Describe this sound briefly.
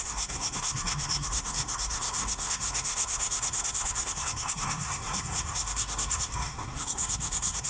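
Felt tip of a Sharpie Cosmic Color permanent marker rubbing back and forth on paper as a shape is filled in with colour. The stroking goes on steadily, with a few short breaks.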